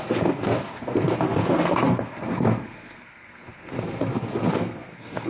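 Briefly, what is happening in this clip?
Items being rummaged through and pulled out of a storage tote: repeated bursts of rustling and handling noise with occasional knocks.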